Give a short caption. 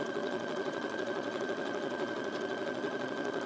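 Brother SH40 computerised sewing machine sewing a zigzag stitch.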